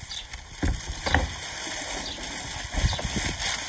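Crumpled packing paper rustling and crackling as plastic planter tiers are pulled out of a cardboard box, with a few louder bumps of the plastic pieces against each other and the box.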